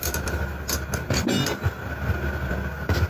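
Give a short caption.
Vegetable peeler scraping the skin off a raw sweet potato in quick, repeated strokes.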